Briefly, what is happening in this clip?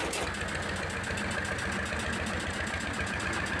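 Pampa tractor's single-cylinder two-stroke hot-bulb engine running, a steady, even beat of exhaust pulses as the tractor drives.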